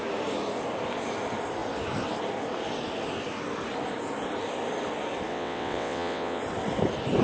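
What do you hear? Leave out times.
Wind rushing steadily.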